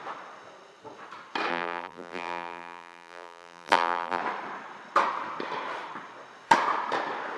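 Tennis balls struck by rackets on an indoor court, each hit a sharp crack that echoes through the hall, with lighter ball bounces between. The three loudest hits come in the second half, roughly a second and a half apart.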